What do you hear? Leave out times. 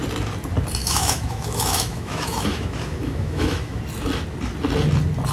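Close-up chewing of a crispy fried snack: many short, irregular crunches, mixed with a light clink of cutlery.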